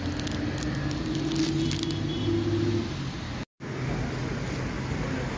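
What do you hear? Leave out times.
Street traffic: a motor vehicle's engine running close by over a steady low rumble.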